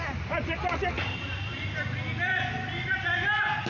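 Several voices of players and spectators calling and talking around a cricket ground, with one sharp crack near the end.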